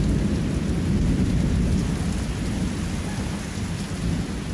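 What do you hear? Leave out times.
Heavy rain pouring steadily.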